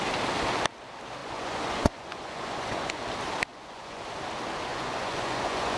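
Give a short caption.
Hail falling heavily on garden trees and shrubs: a dense, steady hiss of stones on leaves, broken off abruptly several times.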